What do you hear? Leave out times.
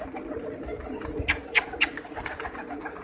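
A large flock of Gulgasht pigeons cooing together in a continuous, overlapping chorus.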